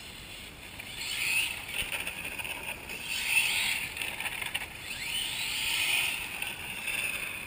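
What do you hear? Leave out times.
Radio-controlled model car driving on tarmac, its motor whining up and down in pitch as it speeds up and slows. The sound swells and fades several times as the car comes close and moves away.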